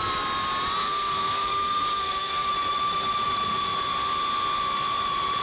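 Brushless motors and propellers of a GEPRC Cinelog35 FPV cinewhoop drone whining at a steady high pitch under steady throttle, picked up by the onboard camera's microphone, with a hiss of rushing air beneath.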